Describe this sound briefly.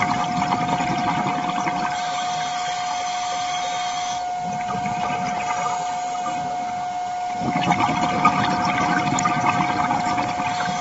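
Scuba diver breathing through a regulator underwater.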